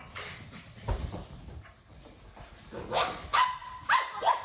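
Puppies playing: scuffling with a thump about a second in, then about four short, high yips in quick succession near the end.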